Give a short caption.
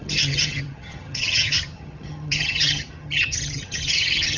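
Budgerigar chicks chirping: short, high-pitched calls in quick, overlapping runs with brief pauses between them.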